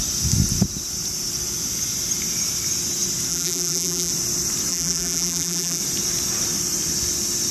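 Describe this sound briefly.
Insects buzzing in a steady high-pitched drone over a low rumble.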